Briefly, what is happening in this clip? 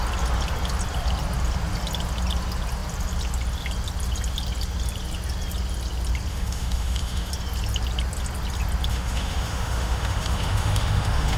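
Outdoor ambience.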